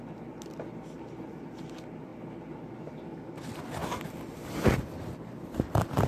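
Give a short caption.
Steady hum of a fish tank, with eating and plate-handling noises over it.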